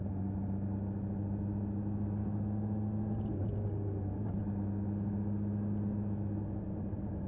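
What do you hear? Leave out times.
Kawasaki H2 SX SE's supercharged inline-four running through an Akrapovic exhaust while riding, heard from the bike itself.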